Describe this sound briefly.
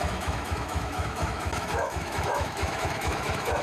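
The single-cylinder 24 hp diesel engine of a công nông three-wheeled farm truck running with a steady, rapid chugging.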